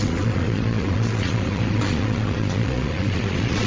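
Steady low mechanical hum with a few faint ticks.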